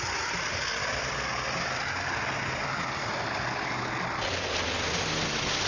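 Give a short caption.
Martin Mars flying boat's four radial piston engines and propellers droning steadily as the aircraft flies past low.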